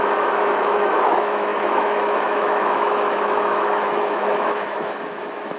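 Wind rush and a steady engine hum from a Honda Helix CN250 maxi-scooter cruising at highway speed, heard from the rider's seat behind the windshield. The rushing eases off about four seconds in.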